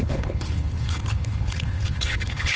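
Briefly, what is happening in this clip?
Banana flowers being peeled by hand: scattered crisp snaps, scrapes and rustles of bracts and florets, with a few short bursts, over a steady low hum.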